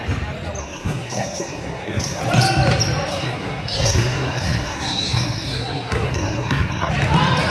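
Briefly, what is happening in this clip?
Basketball game in an echoing gymnasium: the ball bouncing on the hardwood floor, with players and spectators calling out.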